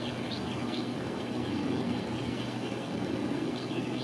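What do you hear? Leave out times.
Shallow creek water splashing and trickling steadily over small rock-ledge waterfalls.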